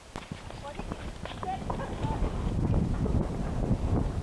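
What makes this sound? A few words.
horse hooves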